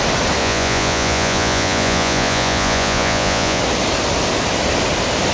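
Ryuzu Falls, a long cascading waterfall, heard up close: a steady, even rush of water.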